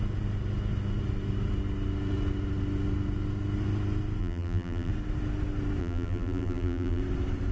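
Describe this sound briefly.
Motorcycle engine running under way, its pitch drifting gently up and down with the throttle over a heavy low rumble of wind and road noise.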